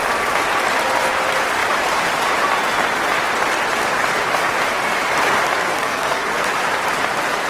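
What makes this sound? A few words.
applause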